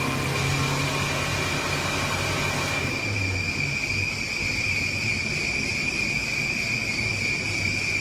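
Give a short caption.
Toyota Hilux turbodiesel engine working hard under load on a Dynapack hub dyno during a power run.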